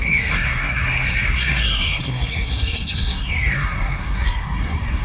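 Wild birds singing: a few clear whistled phrases that slide down in pitch, and a brief high trill about halfway through, over a steady low outdoor rumble.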